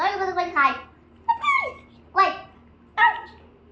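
A small child's voice making four short, high-pitched utterances, each falling in pitch, with the rhythm of speech but no clear words.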